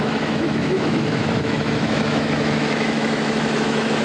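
Steady hum of a fishing vessel's machinery, with a few constant low tones over a broad rush of noise.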